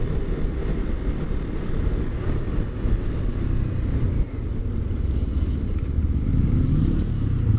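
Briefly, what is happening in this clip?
Sinnis Akuma 125cc motorcycle being ridden, its engine pitch rising and falling as it revs up and eases off, under heavy wind rumble on the bike-mounted camera.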